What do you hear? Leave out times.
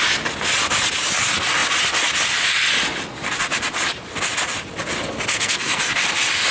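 Shop rag rubbed hard across the freshly brake-cleaned braking surface of a new steel brake rotor.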